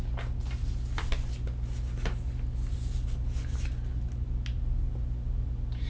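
Pages of a picture book being turned and handled: a few short paper rustles and taps, the loudest about a second in, over a steady low hum.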